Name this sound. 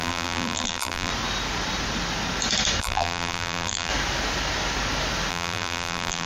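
computer mouse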